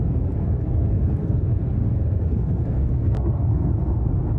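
Steady low road and engine rumble heard inside a car's cabin while it drives along the highway.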